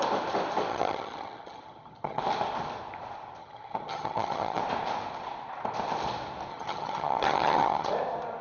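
Sharp pops of airsoft gunfire echoing around a hall, a few right at the start and a quick burst of two or three about three-quarters of the way through, the loudest sounds here.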